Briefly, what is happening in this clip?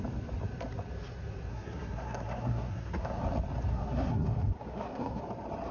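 Longboard wheels rolling on an asphalt path: a steady rumble with scattered clicks and ticks.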